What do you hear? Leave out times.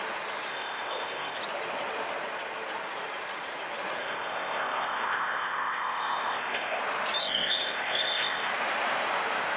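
Small songbirds chirping again and again in short falling notes over a steady background hiss.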